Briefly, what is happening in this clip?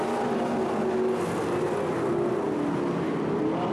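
Several dirt-track stock car engines running together as the cars circle the oval: a steady, loud blend of overlapping engine notes.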